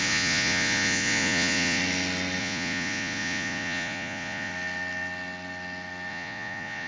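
Belite ultralight airplane's engine and propeller running at takeoff power with a steady pitch, getting fainter about two seconds in as the plane lifts off and climbs away.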